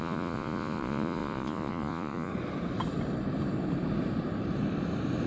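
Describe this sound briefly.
Screw-on gas-canister camping stove burning at full flame with a steady roaring hiss.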